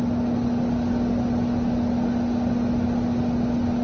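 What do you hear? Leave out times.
A steady hum at one constant pitch over a faint even background noise, with no distinct knocks or clicks.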